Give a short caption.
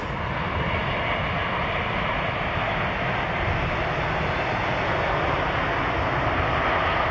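Jet airliner engines running close by as aircraft taxi and land, in a run of short clips whose sound changes abruptly at each cut; one segment is an Airbus A320 touching down on the runway, another a Boeing 777 freighter taxiing.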